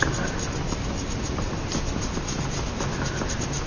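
Makeup brush blending eyeshadow on an eyelid: faint, quick, repeated soft brushing strokes.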